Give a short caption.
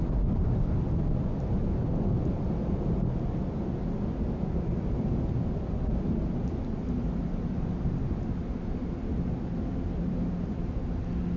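Thunderstorm: a faint hiss.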